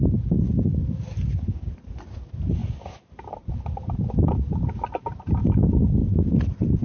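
Loud, irregular low rumbling on the microphone, rising and falling, with a few faint clicks.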